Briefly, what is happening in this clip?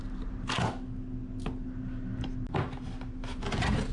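Cardboard boxes being handled: the aquarium's retail box is shifted and set about.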